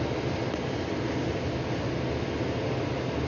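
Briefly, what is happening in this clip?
Steady hum of commercial kitchen machinery.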